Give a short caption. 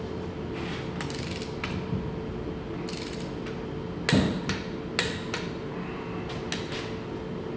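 Socket wrench ratcheting and clicking as the cylinder head bolts are torqued down: short sharp metal clicks coming in scattered runs.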